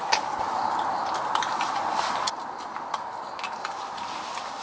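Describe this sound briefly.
Dishes and utensils clinking and tapping now and then over a steady background hum.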